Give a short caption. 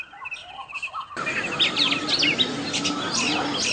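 Oriental magpie-robin singing.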